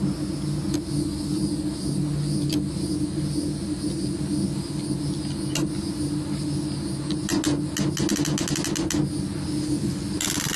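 ElectroBraid tensioning ratchet clicking as the fence braid is pulled tight: a few single clicks, then a quick run of about nine clicks a second some seven seconds in, and a short dense rasp near the end, over a low steady hum.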